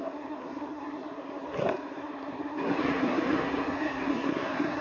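Variable speed mini lathe's 550-watt DC motor and gearing running with a steady whine while a high-speed steel tool turns a cold rolled steel bar at about 250 RPM. About three seconds in, a rougher, louder cutting noise comes in as the tool takes a deeper bite, near 20 thou.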